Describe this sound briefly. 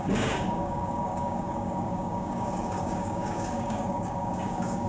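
Scattered clanks of a metal spoon against a frying pan over a steady low hum.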